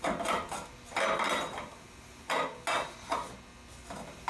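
Steel exhaust header pipe clinking and knocking against the exhaust studs and port of a Predator 212 small engine, about eight short metallic knocks, as it is worked into place. The pipe's flange holes won't line up with the studs.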